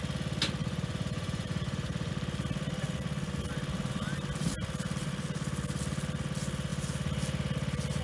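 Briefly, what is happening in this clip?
Riding lawn mower's engine running steadily.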